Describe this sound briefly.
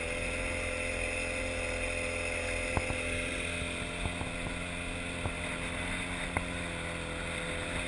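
Outboard motor of an inflatable boat running steadily.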